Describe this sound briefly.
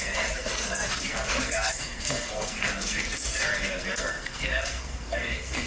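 Metal forks clinking and scraping against plates as two people eat, in scattered sharp taps.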